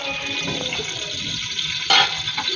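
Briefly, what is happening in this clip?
Steady hiss of a wood fire burning in a clay stove under a cooking pot.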